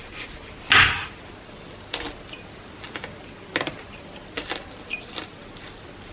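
A kitchen knife cuts through a round zucchini and knocks once on the wooden cutting board about half a second in. Then a melon baller scrapes and scoops out the zucchini's flesh in a series of soft, irregular clicks and scrapes.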